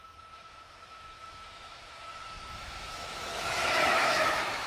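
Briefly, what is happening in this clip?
Electric-locomotive-hauled JR Freight container train passing close by. A steady high tone grows as it approaches.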